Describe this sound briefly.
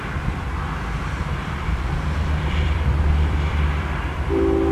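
Approaching freight train's lead diesel locomotive, a GE ES44C4.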